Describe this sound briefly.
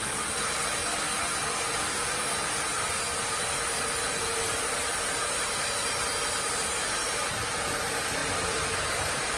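Carriage sawmill cutting a tree-of-heaven log, the saw blade and machinery running with a steady, loud noise as the carriage feeds the log past the blade.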